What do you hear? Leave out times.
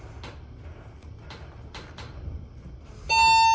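Montgomery hydraulic elevator car descending with a steady low hum and faint clicks.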